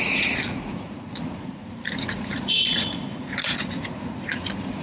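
Rummaging in a wallet for a SIM card: scattered light clicks, crisp rustles and small clinks, with a short pause about a second in.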